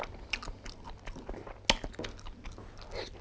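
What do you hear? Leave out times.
A man eating pork curry and rice with his hand, close to a clip-on microphone: chewing and biting with irregular wet clicks and smacks.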